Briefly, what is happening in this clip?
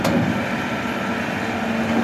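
Wheeled Hitachi excavator's diesel engine running steadily under hydraulic load as it digs soil and dumps it into a tractor trolley, with a few short clunks from the bucket and falling dirt.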